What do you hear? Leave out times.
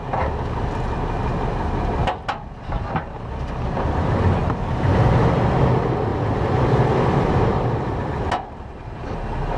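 Front suspension of a 2011 Toyota 4Runner heard from underneath while driving: steady road and tyre rumble with occasional knocks from the front end. The owner suspected a bad lower control arm bushing; a new lower control arm, with its bushing and lower ball joint, cured the noise.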